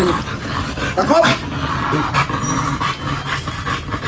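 A dog panting.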